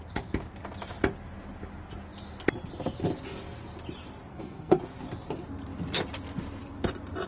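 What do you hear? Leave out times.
Scattered clicks, knocks and rubbing as plastic and braided water hoses, clips and fittings are handled and fastened inside a wooden cabinet.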